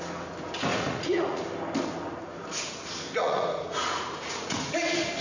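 Practice staffs knocking together and striking during sparring: several sharp, irregular knocks and thuds, with brief shouts and voices in a large hall.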